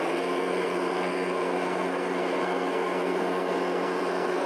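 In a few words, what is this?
RC truck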